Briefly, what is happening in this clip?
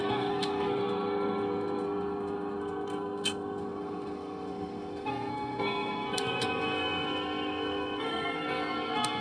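Chiming bracket clock playing its chime: a slow sequence of bell-like notes, each ringing on and overlapping the next, with the movement ticking underneath.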